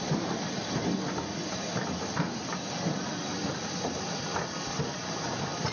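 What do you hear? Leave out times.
Small saddle-tank steam locomotive running past close by, with steady steam hiss and irregular clanking and knocking from its wheels and motion on the rails, and the flat wagons behind it rattling.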